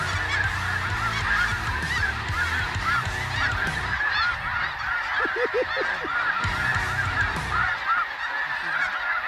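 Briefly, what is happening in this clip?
A large flock of snow geese calling overhead: a continuous clamour of many overlapping high honks.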